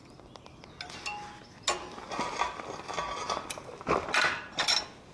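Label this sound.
metal tools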